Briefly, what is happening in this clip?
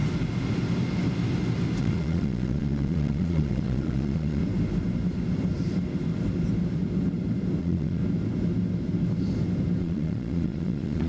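Steady cabin drone of a Boeing 737 in flight, heard from inside the cabin: a low, even hum of engine and airflow noise.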